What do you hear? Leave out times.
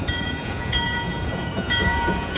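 Train wheels rolling on steel rails, with a high steady squeal throughout.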